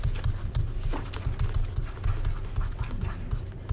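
Stylus tapping and scratching on a tablet screen while handwriting, a quick irregular run of small clicks over a low steady hum.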